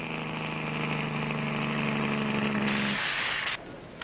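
A vehicle engine running steadily at an even pitch, cutting off abruptly about three seconds in, with a short sharp hiss just at the cut-off.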